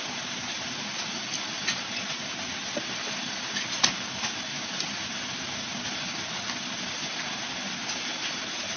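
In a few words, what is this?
rooster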